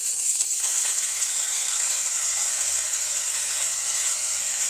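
Chopped green beans and carrots sizzling in hot oil in a steel karahi, just tipped in: a loud, steady hiss.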